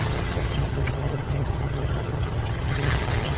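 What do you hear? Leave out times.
Steady low rumble of wind buffeting a moving camera's microphone during the ride, with a few faint clicks.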